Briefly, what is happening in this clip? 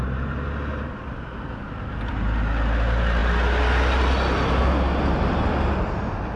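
Diesel dump truck pulling a semi end-dump trailer, its engine running as it drives off across a gravel lot.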